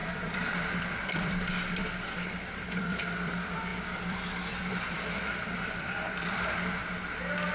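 Ice rink game sound: a steady low hum under the noise of skates on the ice, with a sharp knock at the start and another about a second in, the kind a stick striking the puck makes.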